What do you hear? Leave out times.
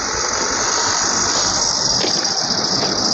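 A car driving past on an asphalt road.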